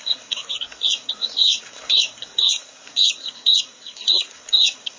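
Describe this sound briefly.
A brood of young chicks peeping nonstop.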